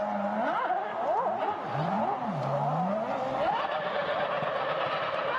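Ferrari F2008 Formula One car's 2.4-litre V8 heard from a distance on track, its pitch falling and then rising and dropping several times in quick succession as it goes through the gears. The note steadies for the last couple of seconds.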